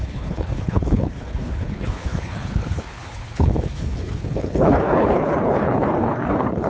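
Wind buffeting a phone microphone on a beach, mixed with surf washing in. The rush grows louder and fuller about four and a half seconds in.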